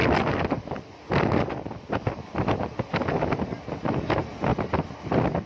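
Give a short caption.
Wind rushing and buffeting the microphone held at the open window of a moving passenger train, in uneven gusts, over the train's running noise.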